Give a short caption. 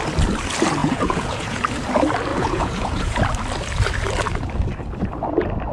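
Kayak paddle strokes dipping and splashing in the water, with irregular drips and splashes, and wind buffeting the microphone as a low rumble.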